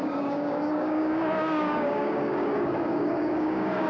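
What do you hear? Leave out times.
Several GT race car engines running at once on a circuit, their pitches rising and falling as the cars brake and accelerate.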